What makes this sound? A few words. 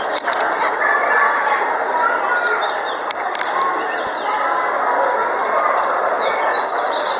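bird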